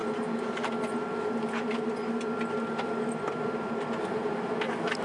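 Saab 340B's twin General Electric CT7 turboprops running at taxi power, heard inside the cabin as a steady drone with a held tone. Light clicks and rattles come through it every so often.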